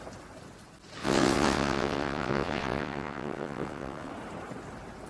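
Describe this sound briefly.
Thunder rolling in a thunderstorm.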